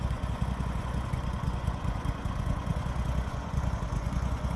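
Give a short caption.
Engine of a Hudson Oscar 336 Pro portable bandsaw mill idling steadily.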